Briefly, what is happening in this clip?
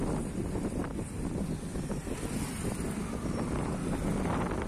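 Steady wind rush on the microphone of a moving motorcycle, with the bike's running engine and road noise underneath.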